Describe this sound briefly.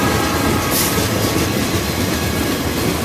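A freight train of flatcars loaded with tractors rolling past close by: a continuous rumble and clatter of steel wheels on rail, with a thin steady squeal from the wheels over it.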